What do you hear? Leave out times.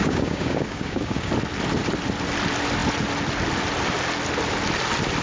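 Boat under way: a steady engine hum under a continuous rush of water and wind on the microphone.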